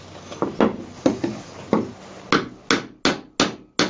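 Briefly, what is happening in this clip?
Wooden grinder parts knocked and rubbed against a wooden workbench.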